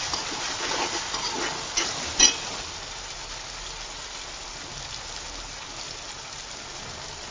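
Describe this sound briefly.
Chopped tomato masala sizzling in a metal kadai.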